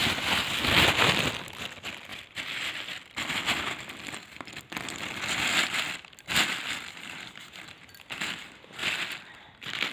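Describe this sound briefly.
Plastic bag and paper packets crinkling and rustling as they are handled, with small clicks and taps.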